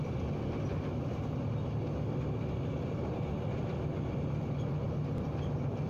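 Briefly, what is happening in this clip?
Class M4 (Montreal Locomotive Works MX-620) diesel-electric locomotive running along the line: a loud, steady low engine drone mixed with wheel-and-rail noise.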